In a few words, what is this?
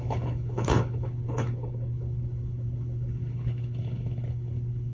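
baby crawling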